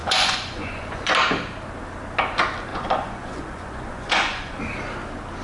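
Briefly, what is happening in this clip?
Hydraulic hose quick-connect couplers being fitted to the auxiliary hydraulic couplers of a Toro Dingo mini skid steer: a string of sharp metal clicks and clanks, some ringing briefly.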